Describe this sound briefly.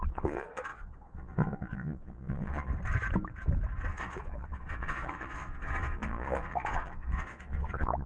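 Muffled sloshing and gurgling of water around a camera held under the surface, with scattered clicks and knocks all through.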